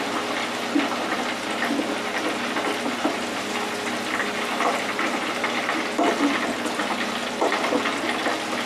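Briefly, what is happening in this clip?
Hot oil bubbling and sizzling in a small electric deep fryer as battered seafood fries, with scattered clicks and knocks of a metal utensil against the fryer.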